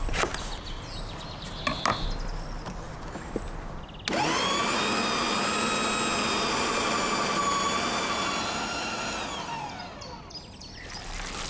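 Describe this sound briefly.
Kenwood electric meat grinder's motor running with a steady whine as it minces meat and herbs, with a couple of sharp knocks.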